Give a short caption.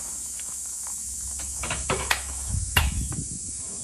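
Cicadas droning steadily, with sharp hand claps cutting through.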